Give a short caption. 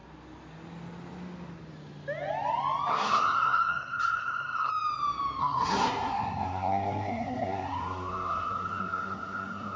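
Emergency vehicle siren in a slow wail.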